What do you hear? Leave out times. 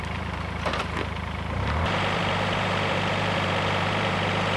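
Yanmar mini excavator's diesel engine running steadily.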